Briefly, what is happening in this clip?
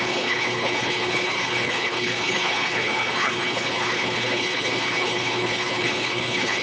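King bandsaw running together with the vacuum on its dust-collection hose: a steady whining drone that barely changes.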